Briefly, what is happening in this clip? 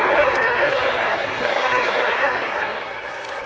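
Jet airliner turbofan engines on a wet runway.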